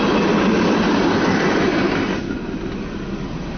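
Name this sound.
freight train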